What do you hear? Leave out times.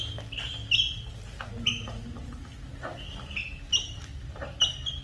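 Young chicks peeping.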